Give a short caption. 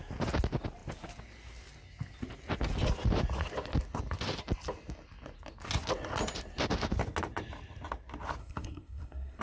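Scattered clicks, knocks and rattles from a jump starter's booster lead and battery clamps being handled, with footsteps.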